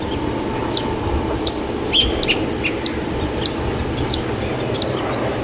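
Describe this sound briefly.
Diesel freight locomotives and their ore train running in the distance.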